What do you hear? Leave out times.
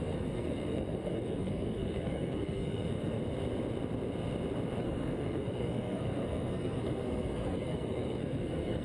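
Kawasaki KLX250SF's single-cylinder four-stroke engine through a Muzzy exhaust, ridden at speed.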